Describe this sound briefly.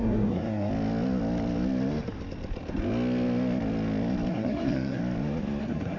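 Husqvarna TX 300 two-stroke enduro dirt bike engine under a rider's throttle on a trail, its revs rising and falling over and over as the rider opens and closes the throttle.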